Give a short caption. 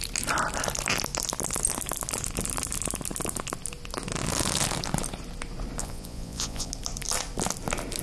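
Ice cubes in a flexible silicone honeycomb ice cube tray cracking and crackling as the tray is bent and squeezed, a dense run of irregular crackles and clicks.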